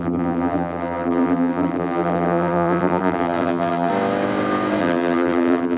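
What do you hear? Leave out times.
BMW 318is race car's four-cylinder engine heard from inside the cabin under racing load, its pitch climbing as it revs out and dropping back at gear changes and as it slows.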